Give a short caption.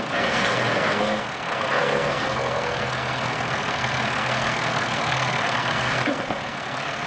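Allis-Chalmers 2800 six-cylinder diesel engine of a 1970 Allis-Chalmers 918 backhoe idling steadily.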